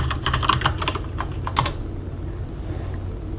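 Computer keyboard typing: a quick run of keystrokes for about two seconds, then it stops.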